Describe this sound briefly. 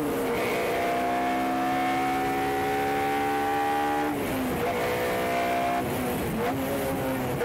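Honda Civic FD2 Type R's K20A inline-four engine at high revs under hard acceleration on a race lap, heard from inside the cabin.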